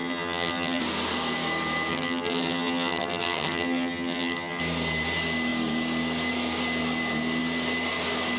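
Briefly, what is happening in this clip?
Sanitaire SC886 commercial upright vacuum cleaner running steadily on carpet with a constant motor whine, pushed back and forth.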